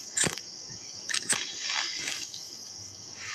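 Crickets chirping faintly and steadily, with two sharp clicks about a second apart, the first under half a second in.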